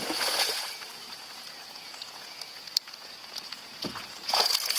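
A hooked pike leaps clear of the lake and splashes back down in the first second, then more splashing about four and a half seconds in as it thrashes at the surface, over a steady hiss.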